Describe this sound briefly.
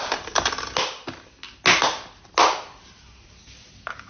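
Plastic lunch boxes being closed and handled: the clip-lock lids set on and their latches snapped shut, a string of sharp clicks and knocks.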